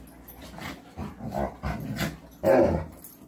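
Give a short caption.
Two dogs play-wrestling, giving a run of short play growls and barks.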